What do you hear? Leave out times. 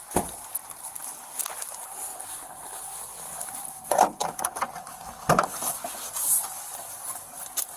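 Handling noise close to a body-worn camera: clothing rustle with scattered knocks and clicks as things are moved about in a car's open cargo area.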